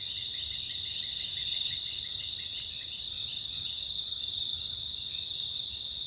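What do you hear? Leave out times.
Chorus of crickets and other insects trilling steadily at several high pitches, some of the trills finely pulsed.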